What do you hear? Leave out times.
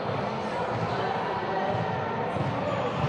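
Court and crowd sound of an indoor basketball game in play: a steady wash of crowd noise in the hall, with the ball and players' shoes on the court.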